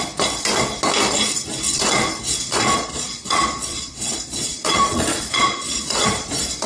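A metal spatula scraping and clinking against a metal kadai, stirring black peppercorns as they dry-roast, in repeated strokes about one or two a second.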